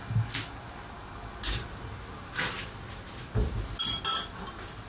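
A few soft knocks and taps, then two sharp, ringing clinks of ceramic crockery about four seconds in as a small bowl is taken out and set down.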